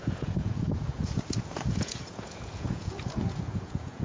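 Husky romping with a plush toy on bare dirt: a quick, irregular run of low thuds and scuffs, busiest in the first two seconds and sparser after.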